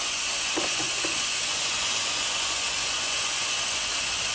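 Boiler blowdown valve of a 5-inch gauge live-steam BR Standard Class 4 tank locomotive blowing down: a steady, loud hiss of steam and water escaping at under 30 psi. This is the boiler being emptied after the fire is drawn, flushing sediment out of the bottom.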